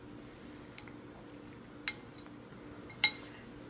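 Light clicks of a plastic baby spoon and plastic suction bowl knocking together: a small click about two seconds in and a sharper, louder one just after three seconds, over faint room tone.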